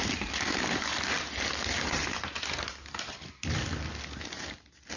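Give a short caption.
Paper courier mailer bag crinkling and crackling as it is handled and pulled open by hand, in irregular rustles with brief pauses.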